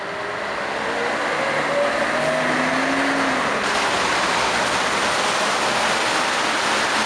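Scania L113CRL bus with its Scania DSC11 diesel pulling away, its engine and transmission note climbing in pitch as it accelerates. About three and a half seconds in, it cuts abruptly to a louder, steady rush of the bus driving past on the road.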